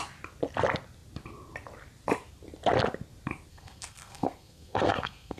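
A person gulping water from a glass at close range: three loud swallows about two seconds apart, with small wet mouth clicks between them.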